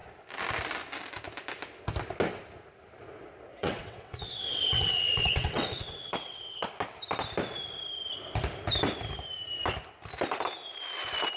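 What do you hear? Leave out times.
Aerial fireworks going off in a quick barrage of sharp bangs and crackling bursts.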